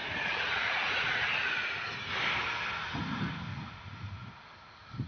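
Locomotive-hauled passenger train's coaches rolling past on the rails, a steady rush of wheel and rail noise with a whine that falls in pitch. The noise fades away over the last couple of seconds as the train recedes.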